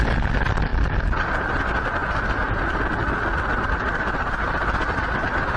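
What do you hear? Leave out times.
Steady rushing noise with a low rumble picked up by outdoor fixed-camera microphones.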